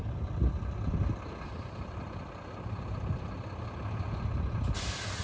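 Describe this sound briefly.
Diesel engine of a Mack Granite GU713 tri-axle dump truck running as the truck drives, louder in two stretches.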